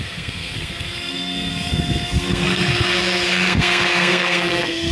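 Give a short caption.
Align T-Rex 550 DFC electric RC helicopter flying aloft: a steady motor and rotor whine whose pitch shifts, with the blade noise swelling and fading as it manoeuvres. A few sharp bumps are heard.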